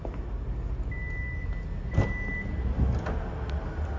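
Tailgate of a 2017 Hyundai Santa Fe opening: a steady high beep lasting about a second and a half, a sharp latch click in the middle of it, and a second click about a second later as the hatch lifts.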